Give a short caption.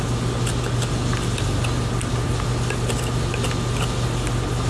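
Steady low hum of room machinery such as a fan, with scattered faint clicks and ticks as a boning knife and gloved hands work through a raw piglet's hindquarter.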